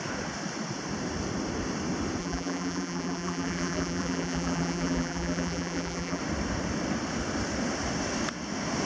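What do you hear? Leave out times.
Ocean surf breaking and washing up a sandy beach, a steady rushing noise with a heavy low rumble.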